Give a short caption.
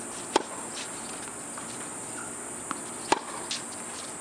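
Tennis racket striking the ball on groundstrokes.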